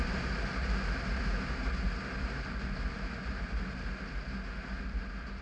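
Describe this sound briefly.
Motorcycle riding noise, mostly wind rush on the microphone over the Triumph Tiger 955i's three-cylinder engine, fades away as the bike slows to a stop.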